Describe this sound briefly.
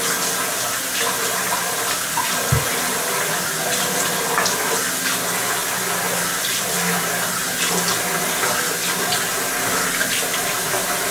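Bathroom sink tap running steadily, with small splashes as hands rinse a face in the stream.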